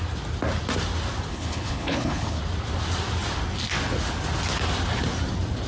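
Scattered light clicks and knocks, about six in all, from hands working at a motorcycle's rear wheel and stand, over a low steady hum.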